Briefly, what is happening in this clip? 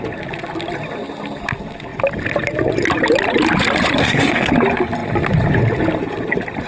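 Scuba diver breathing through a regulator underwater.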